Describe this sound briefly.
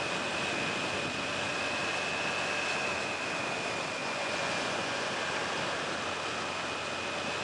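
Suzuki GSX1400's inline-four engine running steadily while riding, mixed with wind rushing over the microphone. A steady high whine sits over it, drifting slightly in pitch.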